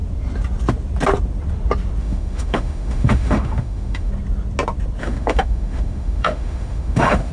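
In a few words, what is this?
firewood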